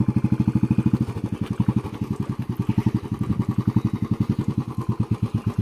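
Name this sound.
motorcycle engine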